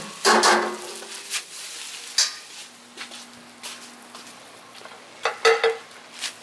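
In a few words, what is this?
wok stir-frying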